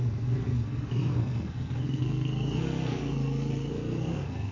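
A motor vehicle engine running with a low hum that comes in suddenly and fades out near the end.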